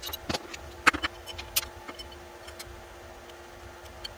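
A few faint metallic clicks and taps as steel spring-compressor yokes, bolts and a hex key are handled on the compressor rod, over a low steady hum.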